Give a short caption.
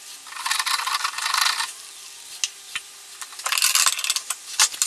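Cast-iron tailstock of a wood lathe slid along the metal bed and clamped in place: short scraping slides.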